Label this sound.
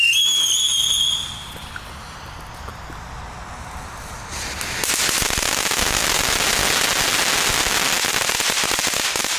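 firework fountain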